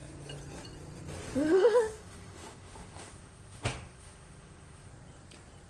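Table-eating sounds: chopsticks against porcelain noodle bowls, with one sharp clink about three and a half seconds in. About one and a half seconds in, a person makes a short, wavering, rising 'mm'-like vocal sound.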